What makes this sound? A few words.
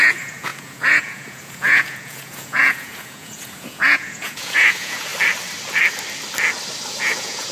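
duck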